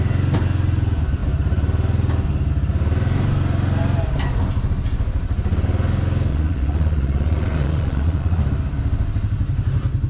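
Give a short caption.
Pickup truck engine running at low speed while reversing with a trailer, a steady low throb.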